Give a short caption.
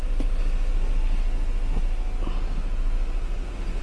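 Acura NSX's mid-mounted V6 running at low revs as the car creeps forward in first gear, heard from inside the cabin as a steady low rumble; the clutch now engages after a new slave cylinder was fitted and bled.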